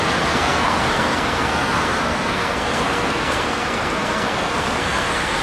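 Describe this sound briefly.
Steady city road traffic: cars and other vehicles running along a busy street.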